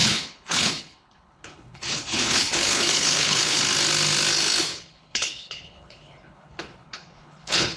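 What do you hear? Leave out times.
A handheld power tool running in bursts on the ATV's rear wheel nuts as the wheel is fitted.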